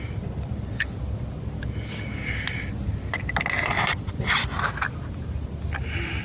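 Metal clicks and scrapes as a Honda Elite 50's variator, rollers inside, is slid onto the splined crankshaft and pressed home. There are a few single clicks, then a quick run of clinks and scrapes from about halfway through as the plate settles.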